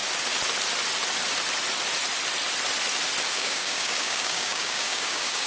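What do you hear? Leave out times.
Steady rain falling on the porch and yard, a dense even hiss of drops.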